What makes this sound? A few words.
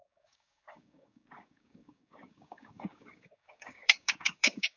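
dog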